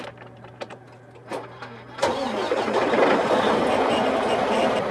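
A few clicks as a key is turned in a Freightliner heavy truck's ignition, then about two seconds in the truck's diesel engine starts and runs on loud and steady.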